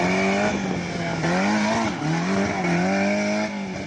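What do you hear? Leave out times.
Off-road race buggy's engine revving hard.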